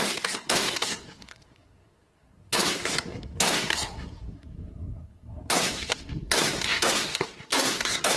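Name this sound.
rifle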